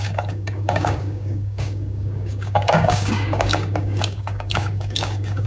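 Plastic Soma Smart Shades 3 motor housing being handled and pressed against a tiled wall: scattered light clicks and taps, with a louder cluster of knocks about two and a half seconds in, over a steady low hum.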